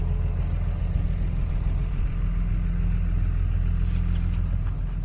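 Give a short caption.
Heavy diesel earthmoving machinery running: a loud, steady low engine drone.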